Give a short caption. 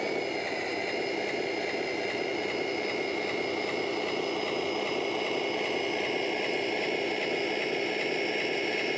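Electric 5840-555 gear motors of a 3D-printed 1:14 scale RC bulldozer whining as they drive its tracks through loose soil, the pitch rising and falling with the throttle, with a few brief lulls.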